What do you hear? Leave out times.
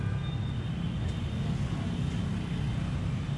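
Street traffic of motorbikes and cars running past.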